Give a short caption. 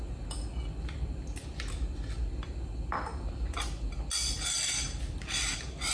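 A spoon clicking and clinking against a dish again and again at an uneven pace.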